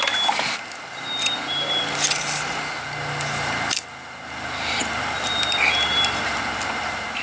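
Spinning reel being cranked to retrieve line: a steady whir in two stretches of about three seconds each, split by a sharp click about three and a half seconds in. A short clatter at the start.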